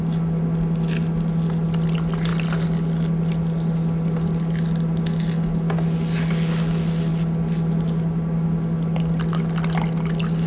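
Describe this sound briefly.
Wet bandage strips being squeezed out over a bowl of water and pressed and smoothed onto a head, squishing and dripping in a few short bursts over a steady low hum.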